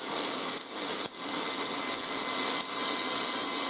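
MIG welding arc on aluminum from a YesWelder MIG250 Pro wire-feed welder. It strikes just after the start and then runs as a steady, crackling hiss with a few brief dips.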